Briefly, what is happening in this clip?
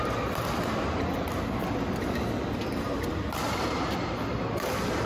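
Badminton rackets striking a shuttlecock in a singles rally: four sharp hits.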